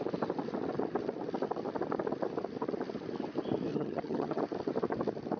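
Airflow from an Arno VB40 40 cm electric fan on its lowest speed buffeting the microphone: a steady, gusty rushing noise.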